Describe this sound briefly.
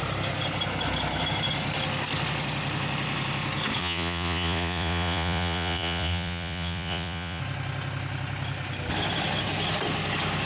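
John Deere 5045 tractor's three-cylinder diesel engine running steadily while pulling a tine cultivator through the soil, with a few sharp clicks and knocks now and then.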